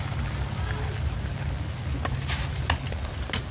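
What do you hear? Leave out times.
Machete blade chopping into a wooden stick to split it.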